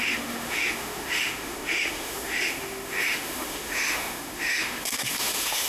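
A bird calling in a regular series, about two short calls a second. Near the end, a splash as a released perch lands in the canal water, the loudest sound.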